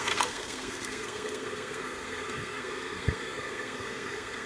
Sound effects > Objects / House appliances
Toilet at 21 Tagish Rd. - Main floor - Kohler
Flush of a Kohler toilet in the main floor bathroom of 21 Tagish Rd. in Whitehorse, Yukon. Recorded on a Zoom H2n using the standard setting for recording toilets north of the 60th parallel: 60-degree stereo.
toilet, toilet-flush, yukon, field-recording